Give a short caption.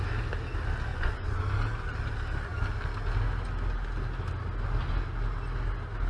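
Heavy log truck's diesel engine running steadily under load as it hauls a full trailer of logs over muddy ground, a deep drone with a faint whine above it.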